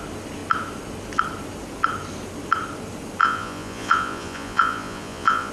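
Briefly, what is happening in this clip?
Steady metronome-like ticking.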